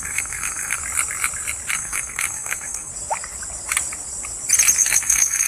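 Insects chirping: a steady high-pitched drone with scattered short chirps. About four and a half seconds in, a louder insect call joins, pulsing about four times a second.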